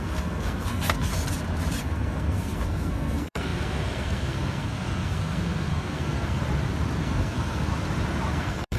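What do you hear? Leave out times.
Steady hum of street traffic, cars and motorbikes passing.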